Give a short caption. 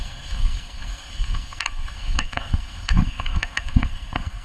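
Movement noise from a camera worn by a walking Newfoundland dog: irregular sharp clicks and a few dull knocks, a dozen or so spread unevenly, as the mount jostles with his steps through snow.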